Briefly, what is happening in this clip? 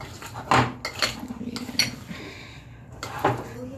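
Metal fork clinking and scraping against a glass mixing bowl while stirring a sticky bread dough. The clinks are sharp and irregular, about seven of them.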